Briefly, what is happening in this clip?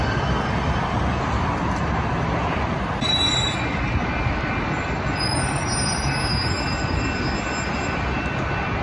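Steady rumble of a San Diego light-rail trolley on the tracks.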